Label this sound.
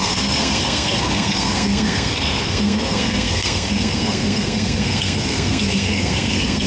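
traffic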